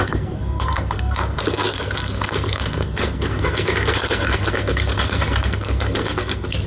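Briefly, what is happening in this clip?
A plastic flour bag crinkling and rustling as flour is poured from it into a glass bowl.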